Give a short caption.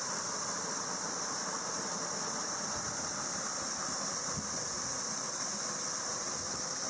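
A waterfall of about ten metres plunging into a pool: a steady, loud rushing hiss of falling water.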